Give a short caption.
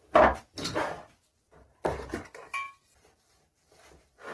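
Wooden workpieces and tools being handled: scattered knocks, clatter and scrapes.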